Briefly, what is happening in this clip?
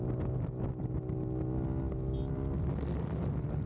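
BMW G310RR's single-cylinder engine through a newly fitted exhaust, heard on the move with wind on the microphone.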